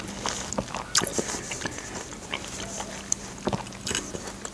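Close-up chewing of crisp Caesar salad: irregular small crunches and wet mouth clicks.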